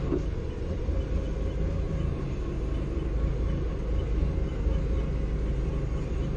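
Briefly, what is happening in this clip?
Doosan 4.5-ton forklift engine running steadily, heard from inside the driver's cab.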